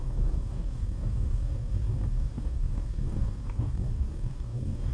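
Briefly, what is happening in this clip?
Low road and engine rumble inside a Maruti Suzuki WagonR's cabin as it drives over a rough road, with a few scattered knocks from bumps.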